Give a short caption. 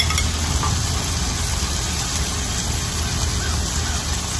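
Green beans and a flat-cut brisket sizzling in oil on a hot Blackstone flat-top griddle.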